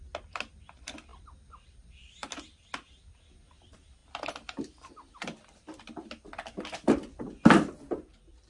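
Chickens pecking grain at a wire-framed feeder on a wooden board: irregular sharp taps and knocks of beaks on the feeder and board. Near the end comes a louder thump.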